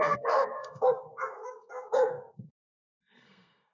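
Dogs barking in a rapid run of sharp barks for about two and a half seconds, then stopping. The barking comes through a participant's open microphone on a video call.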